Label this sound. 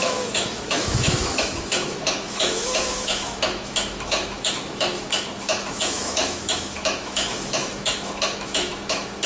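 clock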